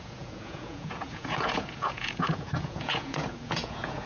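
Clicks and taps of hands handling a Canon EOS 700D DSLR on a tripod as its vari-angle screen is folded shut, close on the camera's own microphone. The handling noise is a quick, uneven run of about seven sharp clicks, starting about one and a half seconds in.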